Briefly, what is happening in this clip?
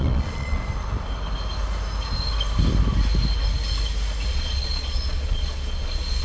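A train rounding a curve, its wheels squealing against the rails in several steady high tones over a low rumble.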